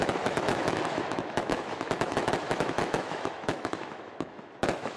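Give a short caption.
Two Vulcan 'Color Bombastic' 49-shot firework cakes firing, shots launching and bursting in quick succession.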